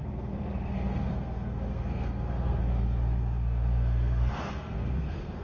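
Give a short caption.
Engine drone and road noise of a moving Toyota, heard from inside the cabin.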